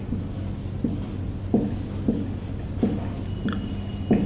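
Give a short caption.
Marker pen writing on a whiteboard.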